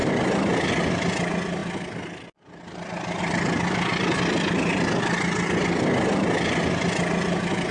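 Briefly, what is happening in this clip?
Diesel train sound: a steady engine drone.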